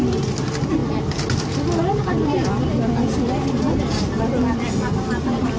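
Several people talking in a small, busy eatery, with a sharp clink of a spoon against a bowl about one and a half seconds in.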